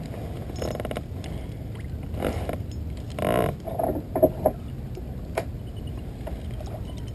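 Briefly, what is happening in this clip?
Spinning reel being cranked, its gears ticking, over a steady low wind-and-water rumble.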